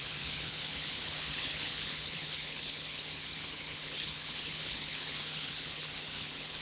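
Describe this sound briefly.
Hose-fed spray wand spraying disinfectant in a continuous, steady hiss, with a steady low hum underneath.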